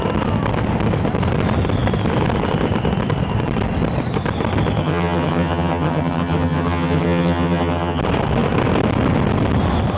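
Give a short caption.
Fireworks display in a dense barrage.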